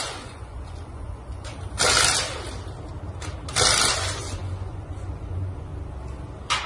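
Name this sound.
impact wrench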